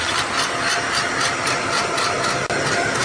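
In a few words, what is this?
heat tool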